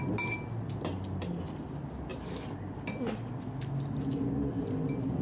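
Scattered light clinks and taps of cutlery and dishes at a meal, the loudest about half a second in with a short ringing after it.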